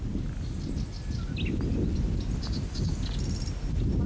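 Rural outdoor ambience: a low, uneven rumble of wind on the microphone with scattered short, high bird chirps.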